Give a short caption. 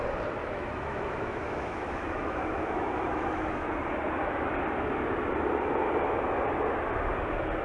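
Boeing 777-9's twin GE9X turbofan engines running at low taxi thrust as the airliner rolls slowly.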